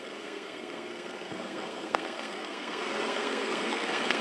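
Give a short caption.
Volkswagen Passat Alltrack driving slowly over grass tracks, its engine running at low speed, with the sound changing abruptly a few times between takes. The engine pitch climbs as it speeds up.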